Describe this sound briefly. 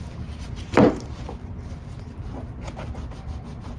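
Body filler being mixed with hardener on a cardboard board.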